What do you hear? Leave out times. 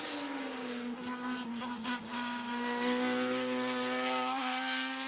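Tyrrell 012's Cosworth DFY V8 Formula 1 engine at racing revs. Its pitch repeatedly rises as the car accelerates through the gears and falls away as it slows for corners.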